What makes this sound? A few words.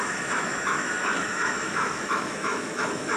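model locomotive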